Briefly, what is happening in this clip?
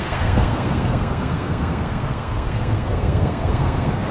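Sea waves breaking in the surf, with wind noise on the microphone.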